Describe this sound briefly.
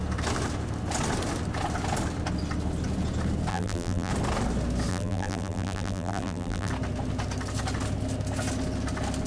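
Diesel engine of a Nissan Diesel Space Runner UA city bus heard from inside the cabin, running as the bus moves through city traffic, with frequent rattles and knocks from the body and fittings.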